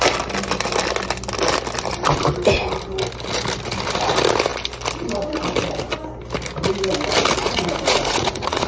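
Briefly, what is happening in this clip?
Packaging crinkling and rustling as someone struggles to open it, with scattered small clicks.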